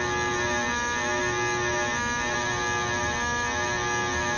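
Steady electrical hum with a buzzy edge and no change in level.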